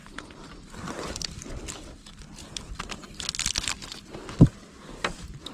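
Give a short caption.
Dry, fire-scorched bamboo stems and twigs crackling and snapping as a hand pushes through a bamboo clump.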